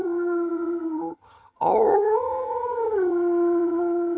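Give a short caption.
Two long dog howls, 'arooo'.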